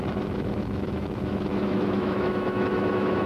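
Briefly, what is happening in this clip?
Steady drone of a helicopter's engine and rotor heard from inside the aircraft.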